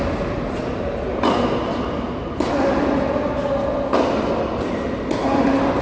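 Tennis rally: four sharp pops of racket strikes and ball bounces, one to one and a half seconds apart, echoing in a large indoor court hall.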